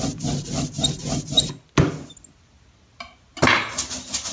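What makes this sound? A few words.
ink roller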